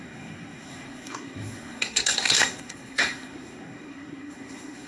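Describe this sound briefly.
Wooden axe handles clacking against each other and the workbench as they are shifted and set down.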